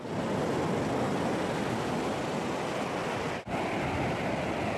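Steady rush of ocean surf washing onto a sandy beach, mixed with wind blowing across the microphone. The sound briefly drops out about three and a half seconds in, then carries on.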